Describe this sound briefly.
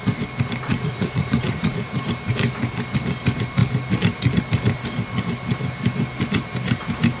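Waxed fly-tying thread being wound by hand around a hook shank in a vise.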